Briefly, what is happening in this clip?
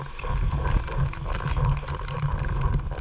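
Motorboat engine running steadily while the wind buffets the microphone in heavy, uneven gusts.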